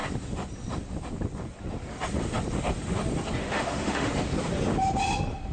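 Steam-hauled passenger train pulling away, heard from a carriage window: a rolling rumble with a run of knocks and clicks from the train, and a brief high tone about four and a half seconds in.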